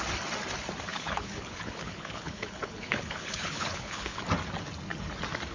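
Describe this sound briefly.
Wind buffeting the microphone over choppy sea, with water lapping and splashing.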